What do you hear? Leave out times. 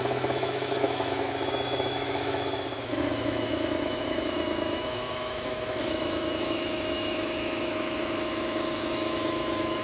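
Minleaf ML-MS1 mini table saw running, its small fixed-height blade cutting through 9 mm fir.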